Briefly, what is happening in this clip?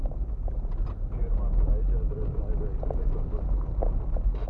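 Car cabin sound while driving over a rough dirt and gravel track: a steady low rumble of engine and tyres, with frequent small knocks and rattles as the car rides over ruts and stones.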